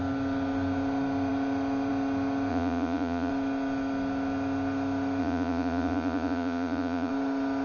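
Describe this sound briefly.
Electric hot lather machine's motor running as it dispenses warm shaving lather.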